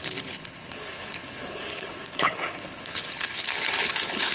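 Charred, dry banana leaves crinkling and crackling as the cooked parcel is peeled open by hand, the crinkling growing denser near the end. A single sharp metal clink about halfway through, from the perforated metal ladle.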